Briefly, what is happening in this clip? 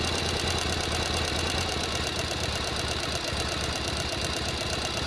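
Small electric motor of a scrap-iron toy concrete mixer running steadily with a fast, even buzz as it turns the drum.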